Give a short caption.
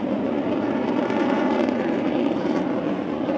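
Twin AL-31FP turbofan engines of a Sukhoi Su-30SM fighter in display flight: loud, steady jet noise whose tone slowly sweeps as the aircraft moves across the sky.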